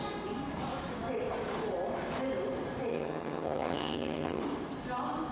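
Alstom LHB passenger coaches rolling past at low speed as the train departs, wheels clattering on the track under a steady rumble. Voices talking run over the train noise.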